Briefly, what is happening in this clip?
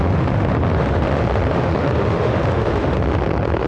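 Soyuz-FG rocket's four strap-on boosters and core-stage engine firing just after liftoff.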